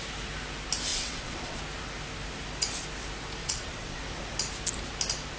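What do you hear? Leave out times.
Irregular clicks of a computer mouse and keyboard, single clicks and short quick runs, over a faint steady hum.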